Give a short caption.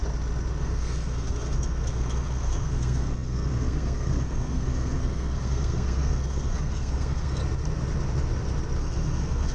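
Truck engine running with road noise, heard from inside the cab while driving.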